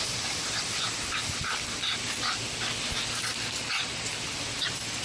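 Seven-week-old American Bully puppy whimpering in short, high squeaks, about six of them over a few seconds, the loudest about three and a half seconds in.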